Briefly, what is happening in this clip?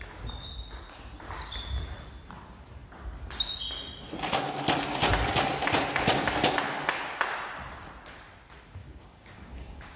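Table tennis doubles rally: the plastic ball clicking off bats and table, some hits ringing with a short high ping.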